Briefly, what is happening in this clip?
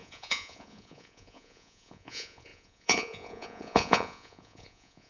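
Cutlery and metal serving tongs clinking against plates and bowls at the table. A few scattered clinks come first.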